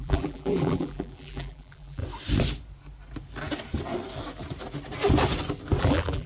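Cardboard shoe box being handled and turned over: irregular scraping and rubbing of hands on cardboard, with a few light knocks, the strongest one about two seconds in.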